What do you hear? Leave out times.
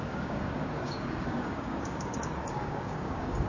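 Outdoor ambience.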